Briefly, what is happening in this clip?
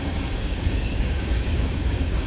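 Freight cars of a mixed freight train (tank cars, covered hoppers, container flats) rolling past on the rails: a steady, loud rumble of wheels on track.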